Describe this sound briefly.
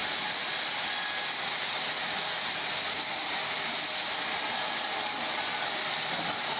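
Vertical band saw running and ripping rubberwood logs and slabs: a steady, loud noise with a constant high whine.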